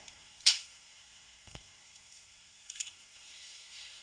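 A single sharp click about two-thirds of a second in, then a few faint ticks over quiet room noise.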